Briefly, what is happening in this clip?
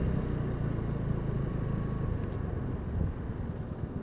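Vespa GTS 300 scooter's single-cylinder four-stroke engine running while riding in city traffic, with road and wind noise.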